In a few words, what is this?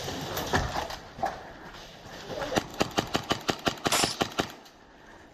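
airsoft gun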